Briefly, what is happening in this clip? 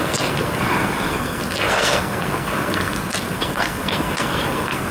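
Two people eating chow mein noodles: faint chewing and slurping, dotted with many short clicks and smacks.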